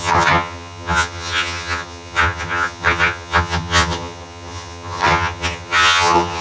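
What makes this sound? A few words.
paper handling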